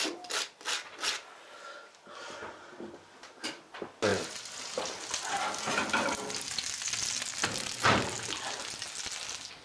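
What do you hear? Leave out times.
Slices of sucuk sizzling in a hot pan.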